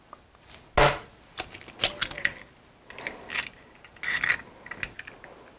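An egg cracked with one sharp knock about a second in, followed by a scatter of small clicks and crackles as the shell is pulled apart over the mixing bowl.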